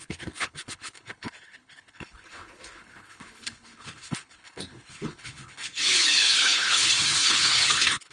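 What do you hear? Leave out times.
Wooden boards being handled on a workbench, with scattered knocks and clicks.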